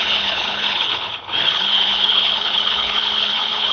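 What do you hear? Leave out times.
Countertop electric blender running at full speed, a loud steady whine as it purees yellow chillies and prik chinda chillies with a little water.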